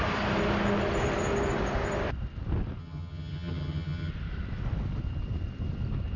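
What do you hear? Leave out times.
A heavy lorry passing close by on the highway.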